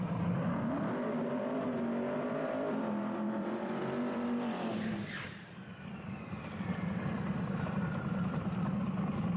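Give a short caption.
Mustang drag race car's engine at full throttle, its pitch climbing and dropping again and again.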